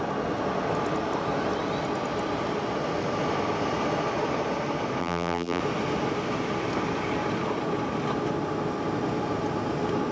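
Steady cabin noise inside a Bombardier CRJ-700 climbing after take-off: its two rear-mounted turbofan engines running under climb power, an even rush of airflow with a few steady tones over it.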